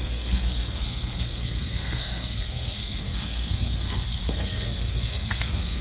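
Chorus of insects trilling, a dense high-pitched pulsing buzz, over a low steady rumble.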